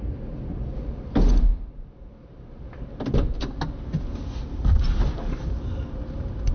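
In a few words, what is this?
car door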